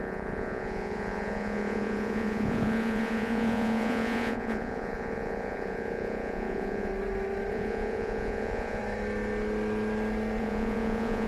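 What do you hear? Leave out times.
BMW E30 race car's engine heard from inside the cabin, running hard under load with its pitch climbing slowly through each gear.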